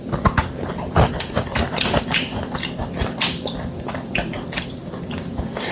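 A dry, cookie-like chocolate emergency ration bar being bitten and chewed: a sharp crunch about half a second in, then irregular small crunches and clicks of chewing that thin out over the last couple of seconds.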